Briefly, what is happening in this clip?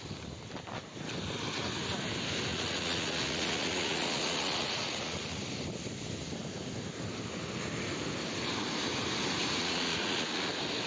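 Surf washing in over the shallows at close range, a steady rush that swells and eases as each wave comes in, with wind buffeting the microphone.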